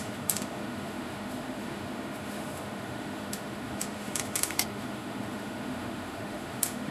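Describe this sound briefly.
Small clicks and taps from food being handled and dropped into a foil loaf pan, over a steady faint room hum.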